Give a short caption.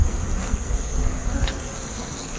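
Insects droning in one steady, unbroken high-pitched tone.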